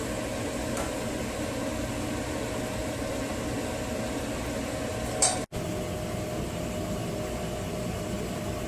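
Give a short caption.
A steady hum and hiss, like a running appliance or fan.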